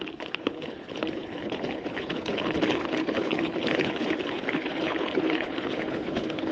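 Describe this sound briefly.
Mountain bike tyres rolling down a loose gravel and dirt track, a dense crunching and crackling with the bike rattling over stones.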